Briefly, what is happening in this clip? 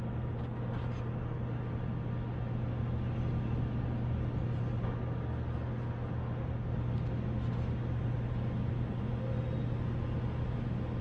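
Steady low mechanical hum over an even hiss.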